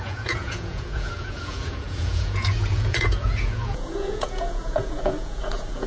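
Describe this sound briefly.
Scattered light clicks and taps.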